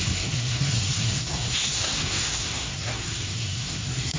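Marinated meat slices sizzling in a hot iron wok, stirred with a metal spatula: a steady frying hiss with a few faint scrapes of the spatula on the wok.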